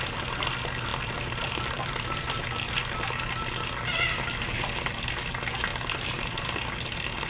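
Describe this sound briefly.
Clothes being handwashed in a metal basin of soapy water: wet fabric rubbed and scrubbed between the hands, with steady small splashes and sloshing.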